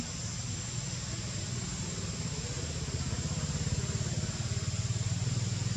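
An engine idling nearby, heard as a steady low, finely pulsing rumble that grows slightly louder partway through, over a thin, steady high-pitched whine.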